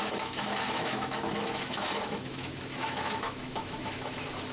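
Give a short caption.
Dump truck's diesel engine running steadily as its bed tips.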